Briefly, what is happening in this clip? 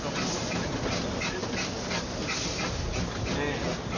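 Queensland Railways A10 class steam locomotive No. 6 running, heard from its footplate.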